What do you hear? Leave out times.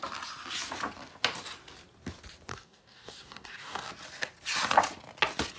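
Pages of a hardcover picture book being opened and turned by hand: several dry paper swishes and rustles, with a couple of faint knocks from handling the book.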